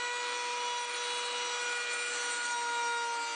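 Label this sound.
router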